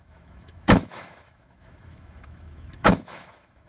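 Two rifle shots about two seconds apart, each trailing off in a short echo.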